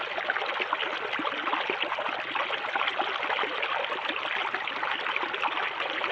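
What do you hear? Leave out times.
Shallow river water rushing and splashing over and between rounded rocks, a steady close-up babble and gurgle with no change in its flow.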